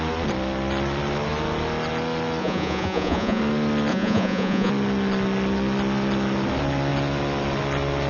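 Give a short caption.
Racing motorcycle engine heard from a camera mounted on the bike, revving up and dropping back over and over as the rider shifts gears and brakes for corners.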